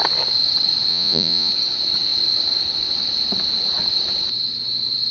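Crickets chirring in a steady high-pitched chorus, with a couple of faint ticks.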